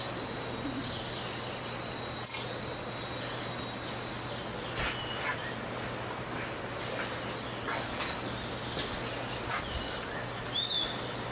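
Tropical forest birds giving scattered short chirps and calls, with a quick run of high notes about six and a half to eight and a half seconds in, over steady outdoor background noise and a low hum.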